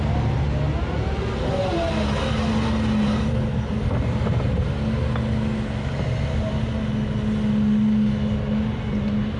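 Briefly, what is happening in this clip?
Cat 336 Next Gen excavator's diesel engine running steadily under load, with its hydraulic whine rising and falling in pitch several times as the boom and bucket swing through dig-and-dump cycles.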